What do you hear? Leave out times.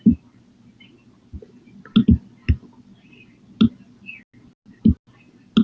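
Stylus tapping and clicking on a tablet screen during handwriting: about a dozen short, sharp clicks at irregular intervals.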